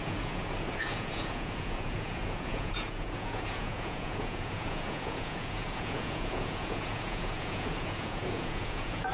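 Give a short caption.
Duck curry sizzling steadily in an aluminium wok, with a spatula stirring and knocking against the pan a few times.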